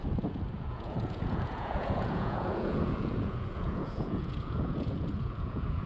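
Wind buffeting the microphone of a chest-mounted GoPro action camera on a moving bicycle: a loud, gusty rush, with a steadier hiss joining in after a second or two.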